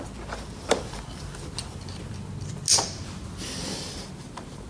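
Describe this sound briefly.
Stretcher strap buckles and webbing being pulled tight.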